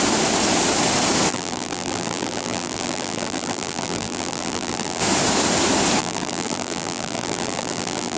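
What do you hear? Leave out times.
A river pouring over a waterfall step into churning white water: a steady, unbroken rush.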